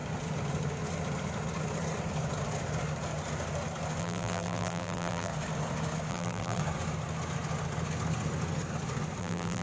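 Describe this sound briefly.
Iseki HC80 rice combine harvester running steadily at work, its engine and threshing machinery giving one continuous hum that grows slowly louder as the machine comes closer.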